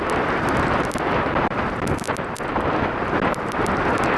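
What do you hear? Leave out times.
Wind rushing over a skier's camera microphone and skis running through deep powder snow, a steady wavering rush with frequent sharp clicks scattered through it.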